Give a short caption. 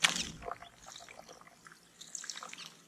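American goldfinches bathing in shallow water, beating their wings in it: repeated short bouts of splashing at irregular intervals.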